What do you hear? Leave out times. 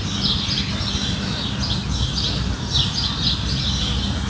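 Many birds chirping at once, a dense run of short, high chirps over a steady low hum.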